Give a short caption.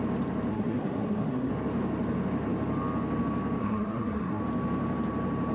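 Cabin drone of an MCI D4500CL coach at highway speed: its Cummins ISM diesel engine and tyre noise make a loud, steady rumble.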